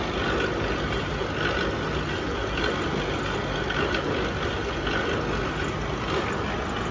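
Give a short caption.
Small continuous biomass carbonization furnace running: a steady machinery drone from its electric motors, gear drives and blower fan.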